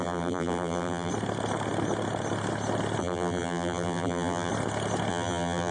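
Bell 47-type helicopter's piston engine idling steadily on the ground, its main rotor turning slowly.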